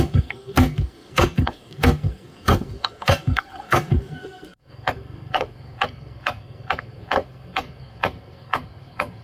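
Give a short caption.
A hand tool chopping in a steady rhythm.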